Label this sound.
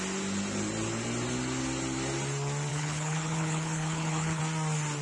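scooter engine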